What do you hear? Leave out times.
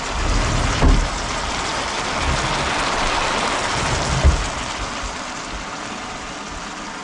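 Chicken adobo sizzling and bubbling in its soy-vinegar sauce in a frying pan on a portable butane stove.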